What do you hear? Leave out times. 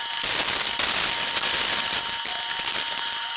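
Thin plastic wrappers crinkling and rustling as they are pushed by hand into the neck of a plastic bottle, packing it into an eco-brick, in irregular bursts.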